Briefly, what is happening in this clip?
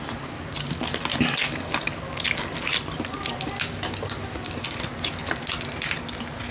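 Close-up eating sounds of a seafood meal.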